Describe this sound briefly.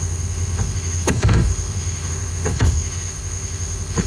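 Scattered sharp clicks and clunks, about seven, from the cab controls of a Chevrolet truck as the ignition key is turned and the column gear shifter worked.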